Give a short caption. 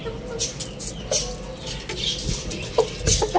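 Young roosters clucking, with scattered light taps and scratches.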